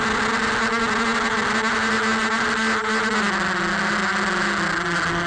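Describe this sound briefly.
Emax 250 Pro quadcopter's brushless motors and propellers whining steadily as heard from its onboard camera.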